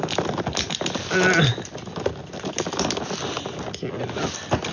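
Irregular small plastic clicks and taps as a tiny miniature toy drink and its packaging are handled and worked open by fingers, with a brief murmur of a voice about one and a half seconds in.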